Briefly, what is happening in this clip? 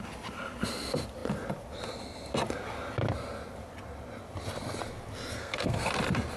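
Hands working among wiring and plastic trim at an interior fuse box under a dashboard: scattered small clicks and knocks.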